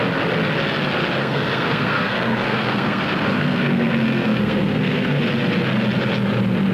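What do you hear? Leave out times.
A field of stock cars racing at speed, many engines running together in one steady, dense noise.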